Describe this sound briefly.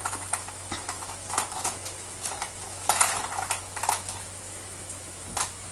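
Small wicker basket creaking and rustling, with toys knocking about inside it, as a kitten rummages through it: irregular light clicks and rattles in clusters, over a faint steady hum.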